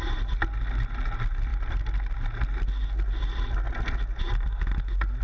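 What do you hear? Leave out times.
Steady rumble of wind and ride vibration on a frame-mounted GoPro as a Trek Slash 7 mountain bike is ridden over a dirt trail, with scattered clicks and knocks from the chain and frame over bumps.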